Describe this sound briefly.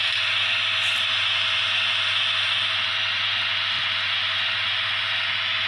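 Steady hissing from the onboard sound of a Trix model Ce 6/8 II 'Crocodile' electric locomotive.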